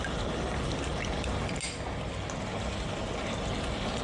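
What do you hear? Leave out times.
Chicken curry simmering in an aluminium kadai, a faint steady sizzle.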